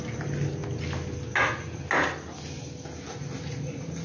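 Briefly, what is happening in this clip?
Hands mixing chicken pieces with marinade on a plate on a stone counter: about five sharp taps and knocks of crockery and small containers against the stone.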